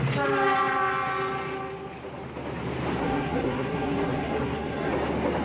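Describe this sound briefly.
A diesel locomotive hauling a passenger train passes close below, with the engine running as a low hum.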